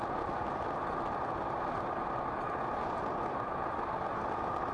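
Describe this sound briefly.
Steady, unbroken running noise of a vehicle on the move, with no change in pitch or speed.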